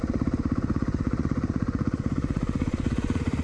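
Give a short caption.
Dirt bike engine running under the rider, revving up and down on a forest trail.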